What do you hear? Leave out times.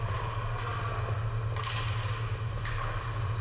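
Hockey skates carving and scraping across a rink in repeated hissing strokes, over a steady low hum.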